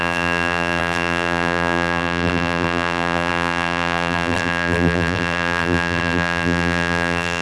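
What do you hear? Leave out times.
SPMW 8000 rail crane's engine running steadily as it sets a track panel down onto a flatcar, with several clanks of steel as the panel meets the car. A few brief high beeps sound at intervals.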